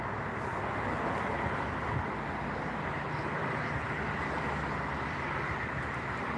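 Road traffic on the highway bridge alongside: a steady tyre hiss from passing vehicles.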